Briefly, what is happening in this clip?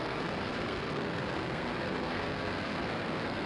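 Radio-controlled DC-6B scale model heard from its on-board camera: loud rushing wind and propeller noise with a faint motor whine easing lower as it descends.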